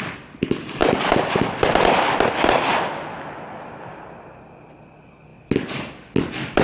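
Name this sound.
firework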